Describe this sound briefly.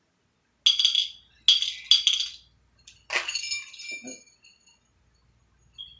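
Small metal cups clinking and ringing against each other and the bowls as jelly beans are handled and dropped into them: a scatter of separate short clinks with quiet gaps between.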